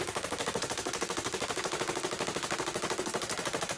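Airsoft gun firing full-auto at a cardboard toy box: a rapid, even stream of shots that stops suddenly after about four seconds.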